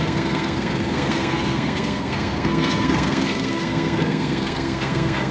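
Rotary drum kiln of a gypsum plant running, its turning drum and electric drive motor making a steady mechanical hum with a faint steady whine; the kiln is roasting gypsum into plaster of Paris.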